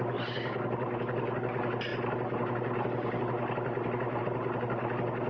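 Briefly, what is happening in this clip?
Steady machine drone with a strong low hum running throughout, joined a few times by brief faint hisses.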